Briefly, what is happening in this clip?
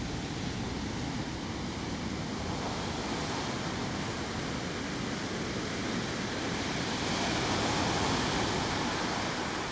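Ocean surf breaking on a beach.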